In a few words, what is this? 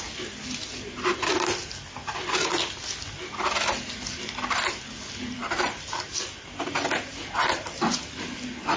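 footsteps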